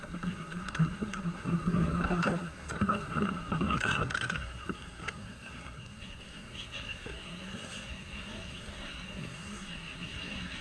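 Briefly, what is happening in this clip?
Water rushing along the hull of a small sailing yacht under way, with wind buffeting the microphone as a low rumble.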